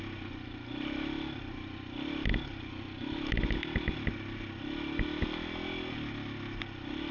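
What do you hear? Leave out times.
Yamaha XT250 single-cylinder four-stroke engine running while riding, its note rising and falling with the throttle, with frequent sharp clicks and knocks on top.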